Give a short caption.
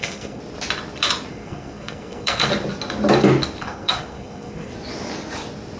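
Plastic Lego bricks being handled and pressed together, a series of light, irregular clicks and taps.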